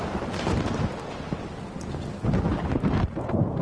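Thunder rumbling over the steady hiss of rain, with heavier rumbles about half a second in and again about two and a half seconds in.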